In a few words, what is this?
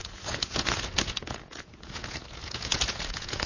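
plastic packaging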